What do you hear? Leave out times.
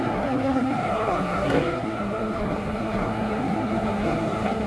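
Cummins ISM 10.8-litre diesel of a 2005 Orion V transit bus pulling away under load.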